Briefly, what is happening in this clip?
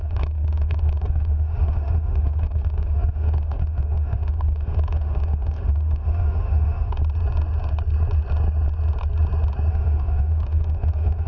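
Steady low wind rumble on a handlebar-mounted camera's microphone while riding a dirt singletrack, with frequent small clicks and rattles from the bumps of the trail.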